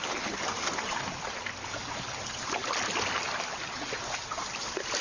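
Fast river current rushing and splashing around a canoe's hull as it runs through moving water, a steady noise with wind buffeting the microphone.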